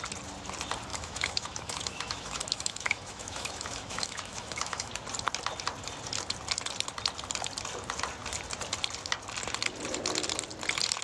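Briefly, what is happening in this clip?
Steady rain, water dripping and splashing off a roof edge, heard as a dense, even crackle of many small drops.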